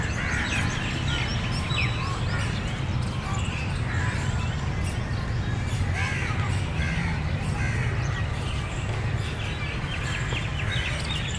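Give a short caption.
Outdoor ambience of many small birds chirping and calling in short, overlapping notes over a steady low rumble.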